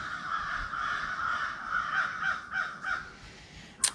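A large flock of crows cawing, many calls overlapping into a continuous chorus.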